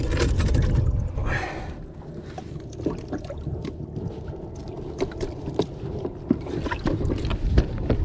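Water splashing as a bass is put into a boat's livewell, then scattered clicks and knocks of handling the culling clip and hatch on the boat deck.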